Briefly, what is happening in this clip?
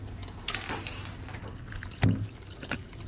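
Water sloshing and gurgling in an opened floor drain, with scattered knocks and clicks from handling the drain's perforated grate and trap, over a steady low hum.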